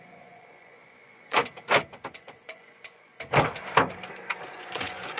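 Knocks and thumps of things being handled inside a vehicle cabin, over a faint steady hum. Near the end a bag starts to rustle and crinkle.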